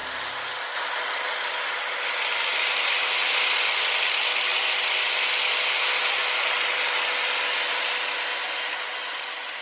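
Corded electric drill, clamped to a board, spinning a homemade sanding disc. It runs with a steady mechanical noise that grows quieter near the end.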